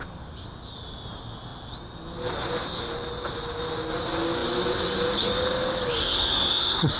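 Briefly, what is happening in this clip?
1505 Tarantula Spider mini quadcopter's motors and propellers whining in flight.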